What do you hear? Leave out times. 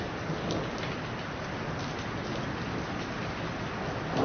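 Steady rain falling on tree leaves.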